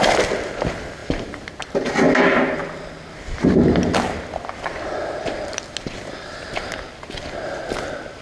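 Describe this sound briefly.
Footsteps on a debris-strewn concrete floor: irregular crunches and knocks, with a man's voice speaking low at times.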